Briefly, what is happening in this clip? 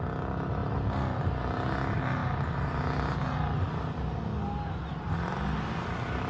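An off-road vehicle's engine revving and easing off repeatedly as it works over a dirt mound obstacle, with people's voices around it.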